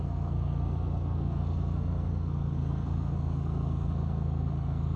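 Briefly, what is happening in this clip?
Mudbuddy Sport V 44 hp surface-drive mud motor running steadily at speed under a boat.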